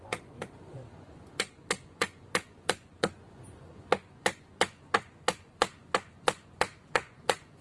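Hammer blows driving a thick nail into a wooden pole of a shelter frame: sharp knocks at about three a second, two at first, then a run of six, a short pause, and a longer run of about a dozen.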